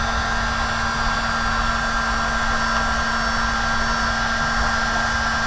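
Electric heat gun running steadily: a constant fan whine and hum over the rush of blown air.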